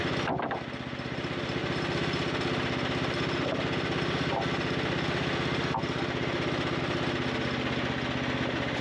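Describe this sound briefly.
Portable band sawmill's small gas engine running steadily, with sharp wooden knocks of sawn boards being handled and stacked.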